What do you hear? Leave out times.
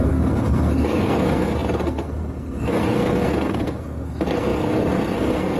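Gleaner combine switched on and running.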